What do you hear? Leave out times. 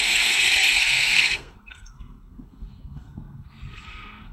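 A draw on a sub-ohm vape.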